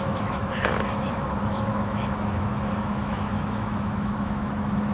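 Steady outdoor background hum with a faint high buzz, and one sharp knock about a second in.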